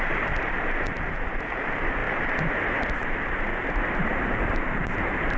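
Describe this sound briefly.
Rushing whitewater of an artificial rapids channel, a steady wash of noise.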